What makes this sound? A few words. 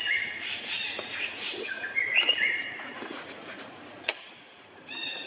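monkey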